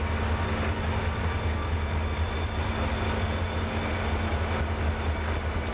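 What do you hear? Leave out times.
Norfolk Southern EMD SD40-2 diesel locomotive and a trailing Conrail-painted unit passing slowly at close range. Their diesel engines give a steady low drone with a faint high whine over it.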